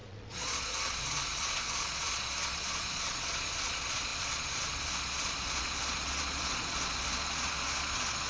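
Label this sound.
gearbox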